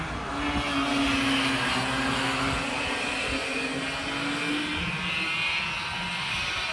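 Racing karts' two-stroke engines running as a small pack laps the circuit, heard from trackside. The engine note swells about a second in and eases off near the end.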